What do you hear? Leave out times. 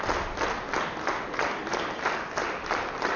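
Concert audience applauding steadily.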